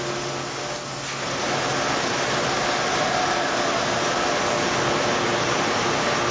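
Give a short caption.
Loud, steady machinery noise from a plastic-bag factory floor, where blown-film extrusion and bag-making lines are running.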